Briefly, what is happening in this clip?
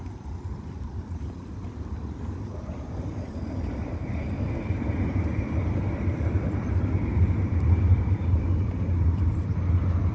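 Outdoor low rumble.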